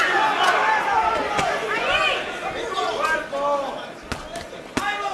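Sharp smacks of boxing-glove punches landing, several times over a few seconds, under men's voices talking and shouting in the arena.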